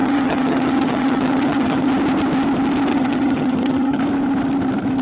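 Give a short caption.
Electric motor and propeller of a radio-controlled FMS Cessna 182 model, heard close up from a camera on its nose, running as a loud steady drone while the model taxis.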